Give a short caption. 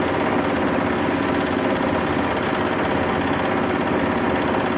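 Engine-driven hammer mill (bran grinder) running steadily while grinding peanut shells into fine powder.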